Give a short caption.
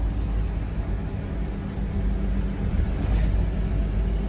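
Car running along a road, heard from inside the cabin: a steady low road rumble.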